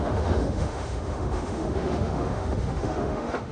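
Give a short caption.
Wind rushing over the microphone of a camera carried downhill at speed, mixed with snowboard edges scraping packed snow.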